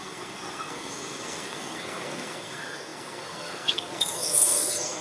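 Outdoor forest background with faint, thin bird chirps. Near the end come two short high squeaks, then about a second of loud, high-pitched hissing, a sharp click and a shorter hiss.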